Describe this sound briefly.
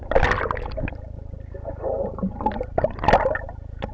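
Underwater sound from a submerged camera: muffled gurgling and bubbling over a steady hum.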